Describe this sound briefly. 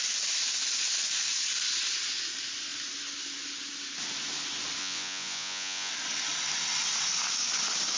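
N-gauge model train (Micro Ace Keikyu 2100 series, 12 cars) running on TOMIX canted track: a steady rushing hiss of wheels rolling on the rails.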